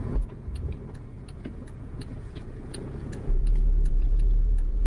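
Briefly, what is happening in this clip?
Car driving along a country lane, heard from inside the cabin: constant engine and tyre rumble.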